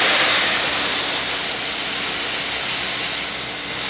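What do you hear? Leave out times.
Automatic car wash spraying water over the car, heard from inside the cabin.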